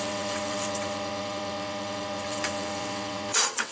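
Helkama HR 886 WS 1950s tube radio giving out a steady low mains hum with many overtones instead of sound. The hum should not be there: the set needs repair before it can be listened to. Near the end the hum cuts off with a sharp click, followed by a few smaller clicks.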